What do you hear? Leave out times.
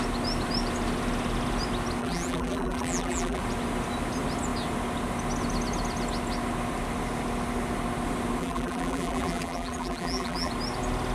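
Northern Ireland Railways diesel multiple units running, a steady diesel rumble.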